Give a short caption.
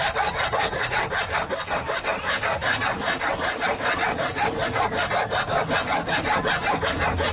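A flat hand file is being stroked quickly back and forth over a thin steel wire cut from a front brake cable and clamped in a jig, filing the barb of an eel fishing hook.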